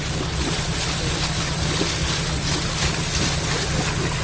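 Nissan Terrano off-roader's engine running steadily with a low rumble while the vehicle sits stuck deep in bog water.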